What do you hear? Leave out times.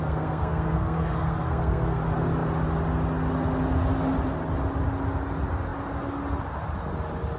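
Car engine and road noise while driving at speed.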